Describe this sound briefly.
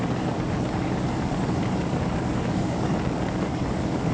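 A steady engine drone with a loud, even rushing noise over it, with no change in speed.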